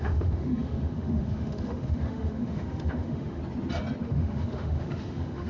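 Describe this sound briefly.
Elevator car travelling down its shaft: a loud, steady low rumble from the moving car, with a few faint clicks and knocks along the way.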